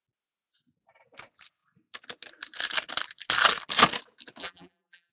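A plastic-foil trading-card pack wrapper being torn open and crinkled by hand, in a quick irregular run of crackles that is loudest about three and a half seconds in.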